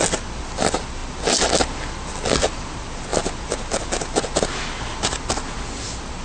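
Barbed felting needle stabbing into wool on a needle-felted cat head, a string of short pokes at an uneven pace. The loudest come about one to two seconds in, with lighter ones until near the end.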